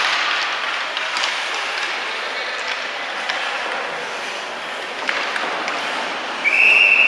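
Ice hockey rink during play: a steady hiss of skates on the ice and arena noise, with scattered sharp clacks of sticks and puck. Near the end a referee's whistle blows one long steady blast.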